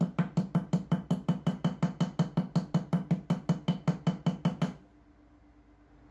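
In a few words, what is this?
impacts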